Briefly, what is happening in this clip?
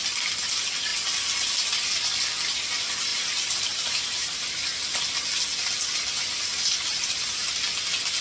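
Oil-and-flour-coated bonito steaks sizzling on a hot, dry cast-iron grill pan as they are laid in one by one: a steady hiss with a few short, sharper crackles.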